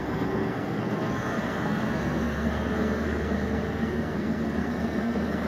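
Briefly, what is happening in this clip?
Class 43 HST diesel power car passing at close range, its engine running with a low throbbing drone over the rumble of the train.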